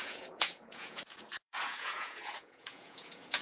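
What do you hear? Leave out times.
Utility knife scoring the fiberglass facing of DensArmor Plus gypsum board along a metal T-square: a few separate long scraping strokes.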